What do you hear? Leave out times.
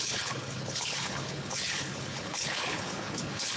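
Cut fruit being tossed and mixed in a stainless steel bowl by a plastic-gloved hand: a run of irregular clatters, squelches and rustles of fruit, seasoning and plastic glove against the metal. A low steady hum lies underneath.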